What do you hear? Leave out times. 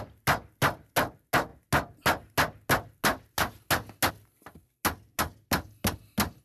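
Claw hammer striking the edge of metal roof valley flashing.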